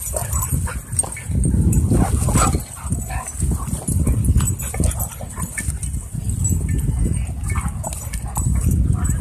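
A German Shorthaired Pointer and a wolfdog play-fighting at close range: repeated low growling and snarling with the odd short yip, over scuffling of paws and bodies on grass.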